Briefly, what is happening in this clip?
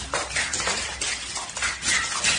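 A dog's claws clicking and skidding on a polished marble floor as it scrambles and lunges in play: a rapid, irregular run of sharp clicks and scrapes.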